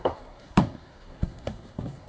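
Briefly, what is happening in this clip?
Rolling pin knocking and clacking on a stainless steel worktable while bun dough is rolled out. The knocks are uneven.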